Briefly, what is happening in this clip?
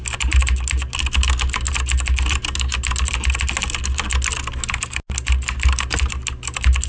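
Rapid, continuous typing on a computer keyboard: a dense stream of key clicks with no pauses.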